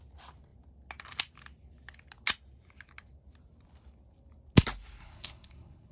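Black 1911-style airsoft pistol being handled with a few light mechanical clicks, then one sharp shot just under four and a half seconds in.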